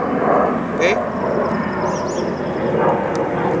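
Steady background rumble of distant engine noise that runs on without change, with a single spoken "okay" about a second in.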